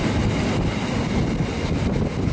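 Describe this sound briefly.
Empty grain hopper wagons of a freight train rolling past, a steady rumble of wheels on rail, with wind buffeting the microphone.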